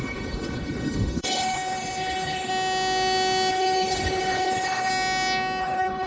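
Busy railway background noise, then about a second and a half in a train horn cuts in and sounds one long steady blast at a single pitch for about five seconds.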